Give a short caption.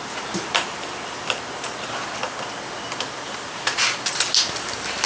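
Scattered light clicks and taps of fingers working a laptop keyboard's ribbon cable into its connector, the connector not yet seated.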